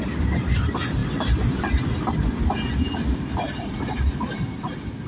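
CN freight train's cars rolling past, with steel wheels clicking over the rail joints in an uneven rhythm over a low rumble, easing off slightly toward the end.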